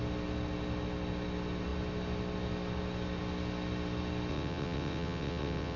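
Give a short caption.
Steady electrical hum with a faint hiss underneath, unchanging throughout.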